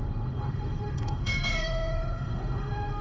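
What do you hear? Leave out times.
Busy street traffic of motorbikes and cars running past.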